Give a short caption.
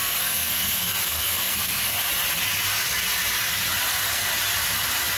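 Steady high hiss with no distinct knocks or clicks standing out.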